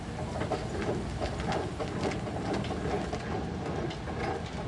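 1915 Kelly Springfield 12-ton steam roller running, its steam engine hissing and chuffing as it rolls, with irregular clicks and knocks throughout.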